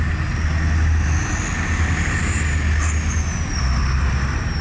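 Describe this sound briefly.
Diesel tractors in a slow procession driving past one after another, their engines giving a loud low drone that swells as each one passes.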